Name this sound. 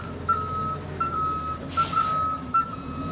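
garbage truck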